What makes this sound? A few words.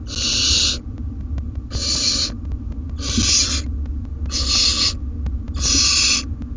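barn owl chick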